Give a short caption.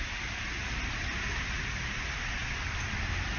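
Steady rushing noise of heavy rain and running floodwater, with no speech.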